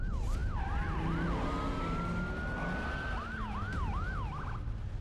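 Police vehicle sirens yelping in quick rising-and-falling sweeps. In the middle they switch to one long, slowly rising tone for about a second and a half, then yelp again until near the end. Underneath runs a steady low engine and road rumble.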